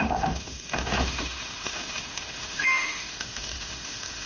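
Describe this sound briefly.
Hash browns, chicken and onions frying in a pot on a portable butane stove.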